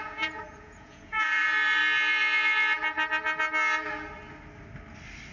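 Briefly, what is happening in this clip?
Diesel locomotive's multi-tone air horn sounding as the train approaches.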